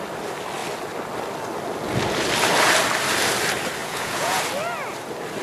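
Steady rushing and splashing of water from Waterfall Geyser, a hot spring in eruption, with wind buffeting the microphone, swelling about halfway through. A few short rising-and-falling chirps near the end.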